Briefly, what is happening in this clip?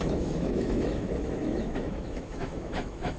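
Small tank-engine steam locomotive running light beneath a footbridge, hissing steam and chuffing.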